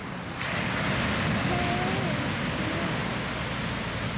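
Ocean surf washing onto a sandy beach, a steady rush that swells about half a second in and holds.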